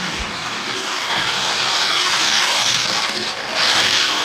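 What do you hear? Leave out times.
Model railway train, a tank locomotive pulling armoured cars, running on the layout's track: a steady noise of wheels and motor that swells and fades several times as the train comes near and moves away.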